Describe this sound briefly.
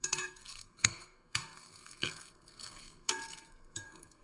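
A metal fork stirring ground-meat lumpia filling in a glass mixing bowl: irregular quick clinks of metal against glass, each with a short ring.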